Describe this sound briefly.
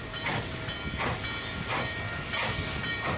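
Steam locomotive working hard.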